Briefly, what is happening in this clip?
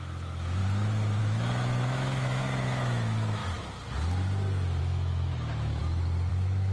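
4x4 pickup truck's engine revving hard under load on a slippery hill climb.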